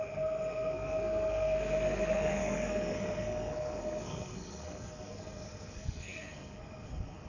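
Koleje Mazowieckie Pesa Elf (EN76) electric multiple unit running in past the platform: a steady high electric whine over the rumble of wheels on rail, loudest about one and a half to two and a half seconds in as the cars go by. A brief high squeal glides down in pitch around four and a half to five and a half seconds in.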